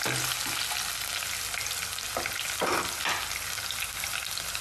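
Sliced onions sizzling and crackling in hot oil in a wok, browning for a tadka, with a few scrapes of a wire-mesh skimmer stirring them, the loudest two about three seconds in.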